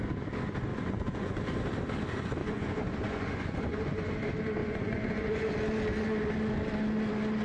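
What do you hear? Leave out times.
Riding on a motorcycle through traffic: steady rush of wind on the microphone over engine and road noise.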